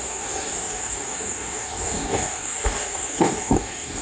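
A few short clicks and taps, the loudest about three and a half seconds in, over a faint steady outdoor hiss.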